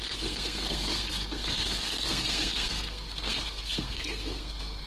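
Thin LDPE plastic bag crinkling and rustling as it is unwrapped and pulled back from the unit, with many small crackles throughout.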